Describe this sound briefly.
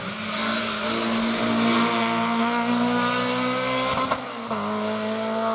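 Rally hatchback's engine revving hard at full throttle as the car accelerates past.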